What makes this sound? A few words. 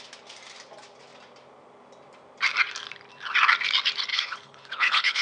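clam shells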